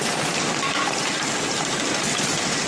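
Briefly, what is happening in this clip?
Automatic small-bottle filling, plugging, capping and labeling line running: a steady mechanical clatter with frequent sharp clicks of bottles and moving parts.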